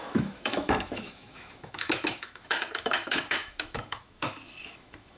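Small metal pry tool working under an oak block that is pinned to the workbench top: a run of sharp metallic clicks and scrapes that dies down about a second before the end.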